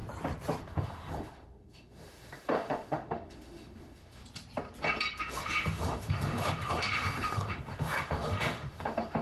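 A pug spinning in circles on a kitchen rug: a patter of light clicks and clinks from its feet and claws, thin at first, with a quieter moment about one and a half seconds in, then busier from about four and a half seconds in.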